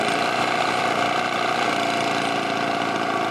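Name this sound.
model airplane engine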